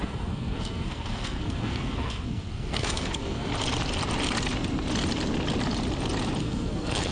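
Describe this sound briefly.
Mountain bike descending a dry, loose gravel trail at speed: steady wind rush on the action camera's microphone mixed with tyre noise and rattling, with a few brief dips.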